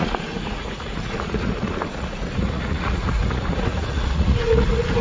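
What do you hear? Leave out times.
Mountain bike ridden fast down a dirt forest trail, picked up by a handlebar-mounted camera: constant rattle and rumble of tyres and frame over the ground.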